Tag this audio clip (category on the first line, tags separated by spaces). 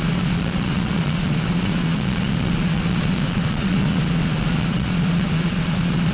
Soundscapes > Nature
meadow nature natural-soundscape